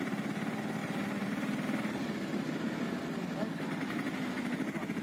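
Small motor vehicle engine running steadily with a fast, even pulse, heard from a vehicle moving through a street, with faint voices in the background.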